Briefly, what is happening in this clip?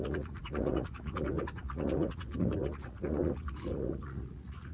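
Shiba Inu lapping liquid from a bowl, played back sped up.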